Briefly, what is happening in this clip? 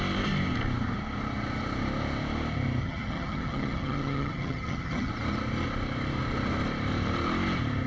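ATV engine running steadily as the quad rides over a rough trail.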